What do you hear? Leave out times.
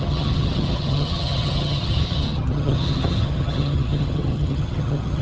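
Steady wind rush and low rumble on the microphone of a camera riding along on a road bike.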